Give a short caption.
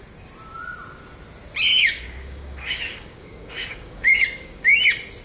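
Cockatiel whistling and chirping: short warbling phrases with pauses between them.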